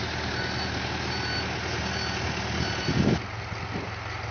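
Dump truck engine idling steadily while its reversing alarm gives short beeps roughly once a second. About three seconds in there is a loud low thump, after which the beeping stops and the engine keeps idling.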